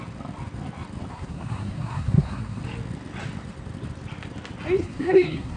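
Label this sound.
animal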